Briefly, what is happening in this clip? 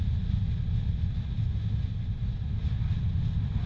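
Steady low rumble of a car cruising on a highway, engine and tyre noise heard from inside the cabin.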